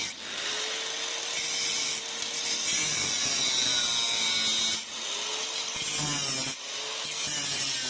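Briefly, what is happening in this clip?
Power-driven drill bit sharpener grinding drill bits: a loud, continuous grinding hiss over a motor whose pitch sags and recovers again and again as it is loaded. It breaks off briefly several times.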